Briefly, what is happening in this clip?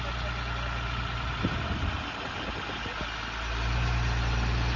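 Fire truck's engine idling, a steady low hum over a constant hiss.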